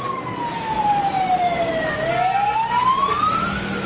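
Wailing siren, its pitch sliding slowly down for about two seconds, climbing back up, then starting to fall again near the end.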